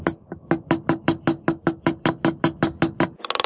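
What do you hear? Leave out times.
Crows cawing a few times in the background.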